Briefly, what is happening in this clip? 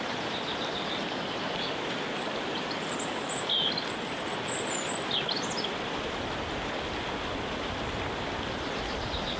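Steady rushing noise like running water.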